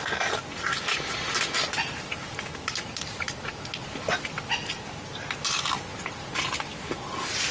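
Foil-lined snack bar wrapper crinkling and a person chewing a Nature Valley sweet-and-salty nut bar, with irregular sharp crackles throughout.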